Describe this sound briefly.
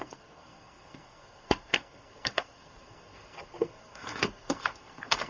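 Irregular clicks and taps of small objects handled on a craft table, with some paper handling: plastic ink pad cases and paper pieces picked up and set down.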